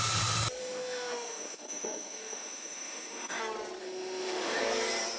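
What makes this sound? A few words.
compressed air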